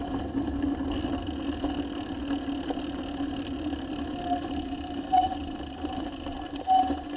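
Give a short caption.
Steady rumble of wind and tyres on a gravel road, picked up by a bicycle-mounted action camera while riding.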